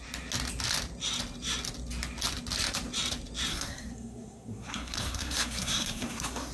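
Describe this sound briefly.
Lego Boost Rubik's cube solver at work: its motors and plastic Lego parts turning and tipping the cube, heard as a run of irregular plastic clicks and clatters.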